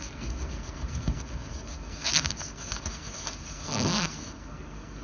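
Cloth rubbing over a sterling silver spoon as it is polished with paste: a quick run of faint, scratchy strokes, with two louder swishes about two and three and a half seconds in.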